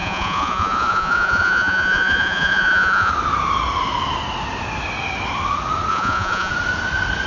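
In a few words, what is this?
siren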